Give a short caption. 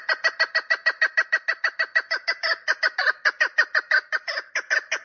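Chukar partridge calling.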